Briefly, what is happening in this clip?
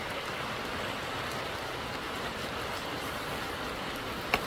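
Steady hiss of rain falling on forest foliage.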